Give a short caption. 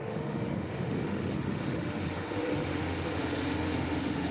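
Nanchang PT-6 trainer's nine-cylinder radial engine and propeller passing low on landing approach.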